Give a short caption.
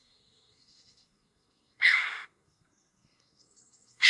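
Red-billed chough calls from a recording made in an alarm context.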